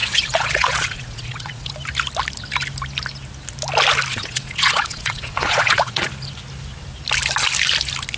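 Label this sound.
water splashing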